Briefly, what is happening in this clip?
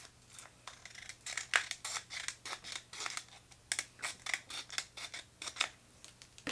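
Scissors snipping through a thin, clear plastic drinking cup: a long, irregular run of short cuts as the cup is trimmed roughly to shape.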